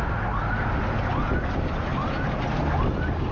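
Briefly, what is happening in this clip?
Loud road traffic rumble with a siren yelping in quick, repeated rising-and-falling sweeps.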